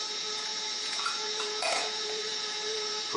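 Variable pipette dispensing a drop onto an agar plate: a single sharp click about one and a half seconds in, over a steady hum with a faint high whine.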